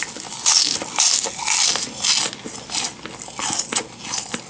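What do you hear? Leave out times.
Close-miked bites and chewing of yugwa, a fried Korean glutinous-rice cracker coated in puffed rice.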